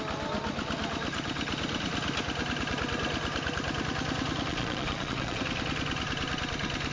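Two-wheel walking tractor's single-cylinder diesel engine chugging with a rapid, even beat as it pulls a loaded trailer.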